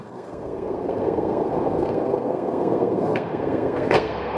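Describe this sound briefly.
Skateboard rolling on street pavement, its wheels making a steady rolling rumble, with sharp clacks of the board popping and landing several times.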